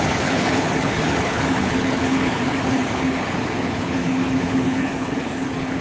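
DB ICE high-speed train rolling past on the near platform track: a steady mechanical hum with a low droning tone over a wash of running noise, easing slightly near the end.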